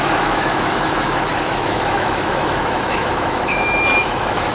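Motor vehicle engines running as parade vehicles roll slowly past, a dense steady rumble and hiss, with one short high-pitched beep about four seconds in.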